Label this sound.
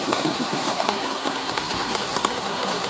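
model train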